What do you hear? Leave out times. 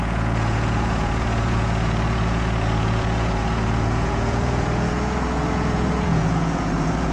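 Carlton SP6016TRX stump grinder running continuously under power at one steady loudness.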